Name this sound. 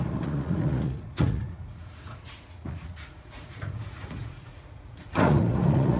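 sliding door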